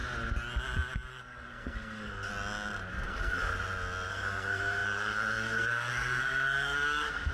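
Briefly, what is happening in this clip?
Racing kart engine heard close from the kart itself, its pitch rising on the straights and dropping into the corners several times.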